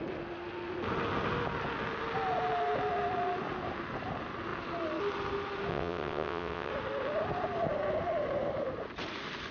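Veteran Lynx electric unicycle being ridden: a thin hub-motor whine that glides up and down in pitch as the speed changes, over steady rushing noise from the ride.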